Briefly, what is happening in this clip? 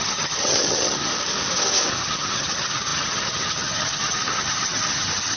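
Heavy rain pouring onto a flooded road: a steady, dense hiss, with vehicle noise underneath.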